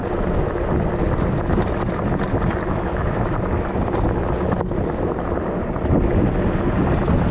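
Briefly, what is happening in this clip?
Wind buffeting the microphone and tyres rumbling over rough ground as an ENGWE X24 electric bike rides offroad.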